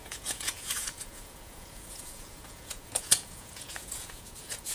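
Paper pages of a journal being turned and handled close to the microphone: crisp rustles and clicks in clusters, with a sharp paper snap a little after three seconds.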